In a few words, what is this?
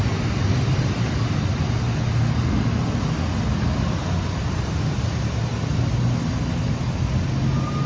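road traffic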